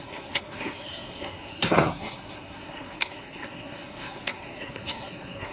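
Close-up chewing of raw leafy vegetables: scattered sharp mouth clicks and crunches, with one louder, longer crunch about two seconds in.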